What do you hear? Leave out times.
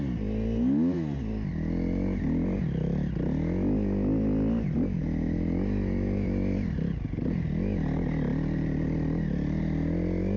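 Dirt bike engine under way.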